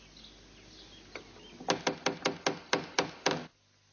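A rapid run of about nine sharp knocks, roughly five a second, like rapping on a wooden door, starting about two seconds in and cut off abruptly.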